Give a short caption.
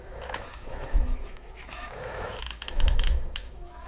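Foam track-bed strip being handled and flexed, rubbing and rustling, with scattered sharp clicks and a few soft bumps.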